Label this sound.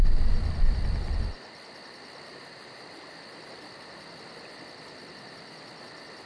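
crickets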